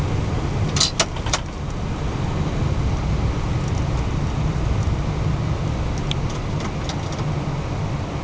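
Cockpit noise of an Airbus A320 rolling slowly on the runway after landing: a steady low rumble from the idling engines and the airframe. A few sharp clicks sound about a second in.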